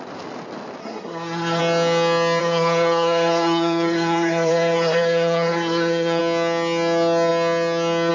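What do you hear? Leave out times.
Ferry horns.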